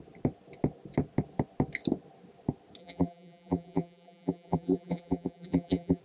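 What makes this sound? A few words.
stylus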